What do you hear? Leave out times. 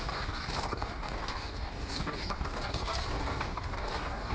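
Mountain bike descending a dirt and gravel trail at speed: knobby tyres rolling and crunching over the ground, the bike rattling with many small knocks over roots and bumps, and wind rushing on the microphone as a steady low rumble.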